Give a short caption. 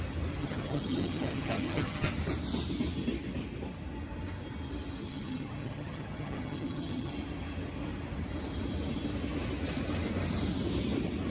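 Covered hopper cars of a freight train rolling past close by: a steady rumble of steel wheels on the rails.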